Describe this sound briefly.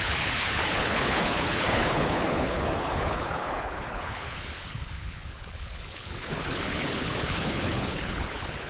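Sea waves breaking on a shingle beach, the surf rushing up and draining back over the pebbles.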